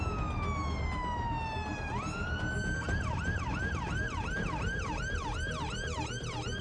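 Ambulance siren: a long wail falling slowly in pitch, a quick rise, then a fast yelp sweeping up and down about two to three times a second.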